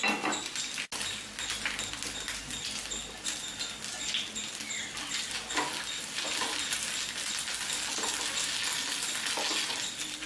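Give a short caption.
Oil sizzling and crackling steadily around spice-coated boiled egg halves shallow-frying in a nonstick pan. Scattered sharp pops and the clink of steel spoons against the pan come through as the pieces are lifted out.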